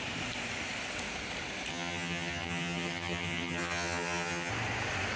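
Outdoor city ambience with traffic noise. About two thirds of the way through, the sound brightens abruptly and a steady low engine hum comes in.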